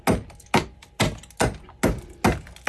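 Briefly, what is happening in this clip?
Close-up crunching of freezer frost being chewed.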